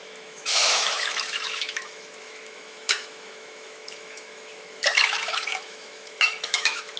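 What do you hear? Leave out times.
Water poured from a cup into an empty aluminium pressure-cooker pan in several short, splashing pours. There are a couple of light knocks between the pours.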